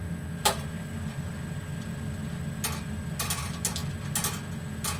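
Numbered lottery balls clicking against each other in a lottery device: a few irregular sharp clicks, one alone about half a second in, then a cluster from about three to four and a half seconds in.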